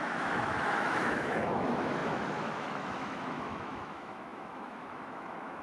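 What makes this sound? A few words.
car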